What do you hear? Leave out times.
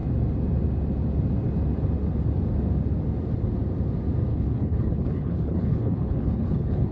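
Cabin noise inside an Airbus A321 climbing out after takeoff: jet engines and airflow in a steady low rumble, with faint thin whines above it.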